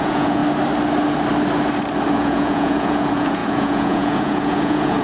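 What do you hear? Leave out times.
Polarwind window air conditioner running: a steady rush of air from its fan with a constant hum underneath.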